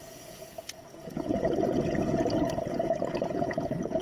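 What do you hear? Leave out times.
Scuba diver breathing through a regulator: a hiss on each inhale.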